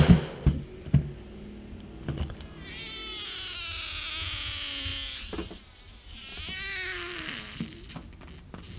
Sound effects > Objects / House appliances
Balloon Blow Up, Deflate, and Handling
I inflated a balloon, handled it to get some squeaking sounds. Then deflated it slowly with squeaking, and once more with a pbtpbthbp sound Recorded using an external Rode video shotgun mic on a Zoom H1essential recorder
squeak, air, squeaking, blowup, inflate, pressure, raspberry, deflate, balloon, inflating